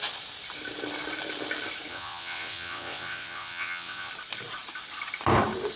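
Field mushroom caps frying in butter on foil, with a steady sizzle, and a sharp knock near the end.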